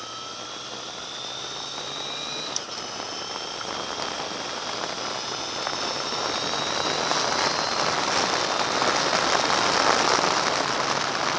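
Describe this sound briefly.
Motorcycle engine accelerating.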